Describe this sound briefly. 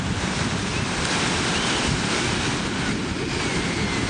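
Ocean surf washing onto the beach, with wind buffeting the microphone as a steady low rumble.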